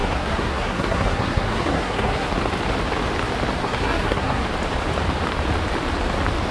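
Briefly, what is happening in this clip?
Steady rain falling on leaves and the wet trail, with scattered sharp drop ticks, over a low rumble.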